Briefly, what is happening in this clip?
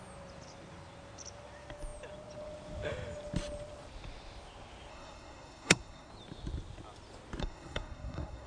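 A golf wedge striking the ball in a short chip shot.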